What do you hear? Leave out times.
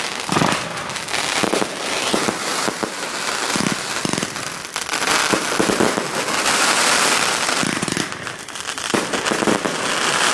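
Fireworks display going off close overhead: repeated sharp bangs of bursting shells, with stretches of dense crackling between them.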